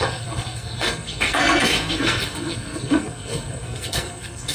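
A few knocks and a short rattling clatter of a metal frying pan being handled on a gas stove, the loudest about a second in.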